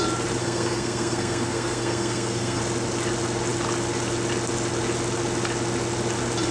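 Zeppole dough fritters deep-frying in hot vegetable oil: a steady sizzle of bubbling oil, with a low steady hum underneath and one light click about a third of half a second in.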